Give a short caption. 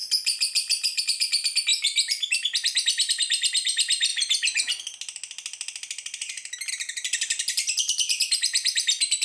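Lovebird chattering.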